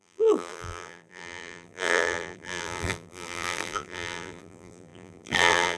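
A man breathing hard, winded after an intense bodyweight exercise set: a short voiced sigh about half a second in, then a string of deep, noisy breaths about a second apart.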